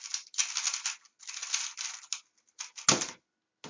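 3x3 speedcube being turned very fast, in quick runs of clicking rattle. Near the end come two heavier thumps, the louder about three seconds in, as the cube is put down and the timer is stopped.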